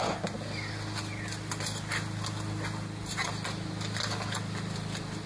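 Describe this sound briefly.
Scissors handled at a workbench.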